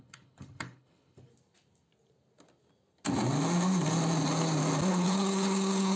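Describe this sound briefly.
Glass-jar countertop blender puréeing tomatoes, serrano chiles, onion and garlic with water. A few handling knocks as the jar goes onto the base.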